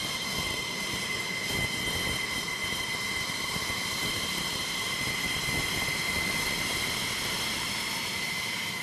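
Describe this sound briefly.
F-16C Block 52 Fighting Falcon's turbofan engine idling at taxi power: a steady high-pitched jet whine over a rushing roar.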